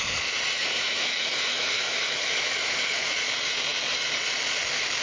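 Power sander with a foam-padded sanding disc running steadily against the flat side of a goncalo alves canteen body held still on a locked lathe: a continuous motor whir with the hiss of abrasive on wood.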